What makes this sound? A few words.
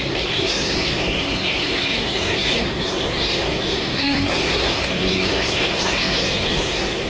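birds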